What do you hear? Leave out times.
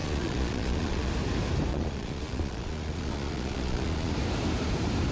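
Flood water rushing out through the opened gates of a dam spillway and crashing into the river below: a loud, steady rush of water.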